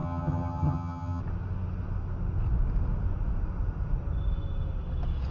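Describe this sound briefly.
Steady low road and engine rumble inside a moving car.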